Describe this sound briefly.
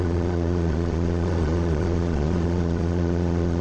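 Grumman Tiger's four-cylinder Lycoming O-360 engine and propeller running steadily in flight, heard from inside the cabin as an even, low drone.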